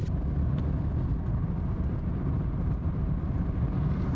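Car on the move: a steady low rumble of engine and road noise with no change in pace.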